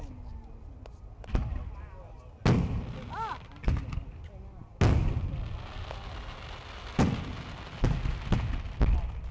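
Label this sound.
fireworks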